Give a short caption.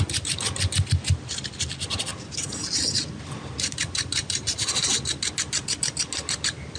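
A small stiff-bristled brush scrubbing a mobile phone's circuit board, in rapid back-and-forth strokes that come in bouts with short pauses between them.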